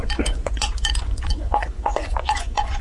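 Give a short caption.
Close-miked eating: chewing and wet mouth noises with many short clicks, as spoonfuls of a soft, creamy food are taken from a glass bowl with a wooden spoon. A steady low hum runs underneath.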